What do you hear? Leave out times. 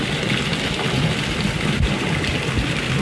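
Steady splashing, running water, with a few dull knocks.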